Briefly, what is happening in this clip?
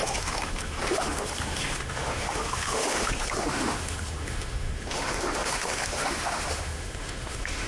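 Floodwater sloshing and lapping in irregular splashes.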